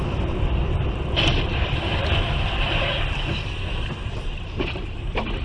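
Steady low rumble of a car's engine and tyres heard inside the cabin while driving, recorded by the windscreen dashcam, with a brief rise in hiss in the middle.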